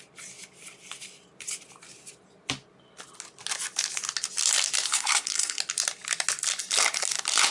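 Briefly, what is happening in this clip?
Foil trading card pack wrappers being torn open and crinkled by hand.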